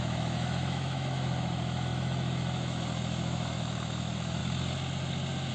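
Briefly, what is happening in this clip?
John Deere tractor's diesel engine running steadily under load while it drags a rotary tiller through deep, waterlogged mud.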